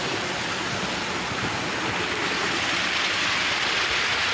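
Model trains running on the track: a steady rushing rumble of wheels on rails and small motors, growing louder a little past halfway as a freight train passes close.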